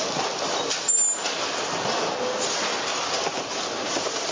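Plastic pachinko machine frame being slid and turned over on a workbench: continuous scraping and rattling, with loose screws shifting inside it.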